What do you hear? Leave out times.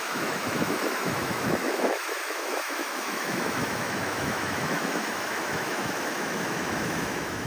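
Canada geese honking on and off over a steady rush of wind on the microphone and moving water.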